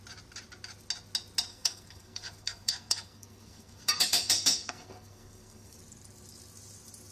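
A utensil clicking and scraping against a frying pan while butter melts in it, with a short burst of louder clattering about three and a half seconds in, then a faint sizzle of the melting butter.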